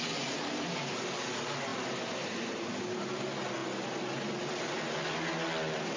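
Several small winged dirt-track race cars running together at high revs, a loud steady engine noise whose pitches rise and fall as the cars go through the turns.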